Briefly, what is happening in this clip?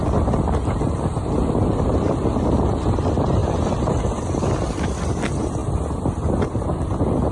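Wind rushing over the microphone of a moving motor scooter, a steady low buffeting with the ride's road and engine noise mixed in underneath.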